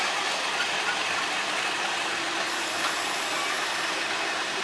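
Class 31 diesel-electric locomotive running steadily while the train moves slowly along the track: an even mechanical running noise with no sharp knocks.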